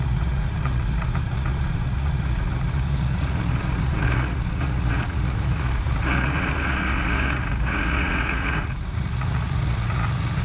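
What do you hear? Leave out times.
Ride-on lawn mower engine running steadily under way: a constant low hum, with a higher whine that comes and goes several times.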